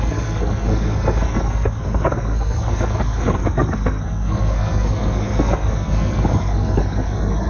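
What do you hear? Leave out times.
Motorboat running under way, a steady low rumble with wind buffeting the microphone.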